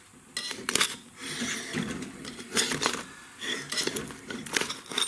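Knife scraping and clicking against the inside of a light-alloy kazan as baked samsa are pried loose from its metal walls, in scattered irregular strokes.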